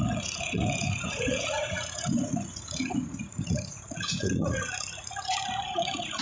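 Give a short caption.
Diesel engine of a JCB 3DX backhoe loader running some distance off, faint, with irregular low bumps over it.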